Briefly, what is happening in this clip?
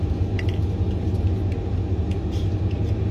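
Steady low rumble of a jet airliner heard from inside the cabin while it taxis on the ground.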